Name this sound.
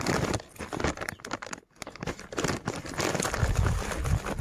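plastic bag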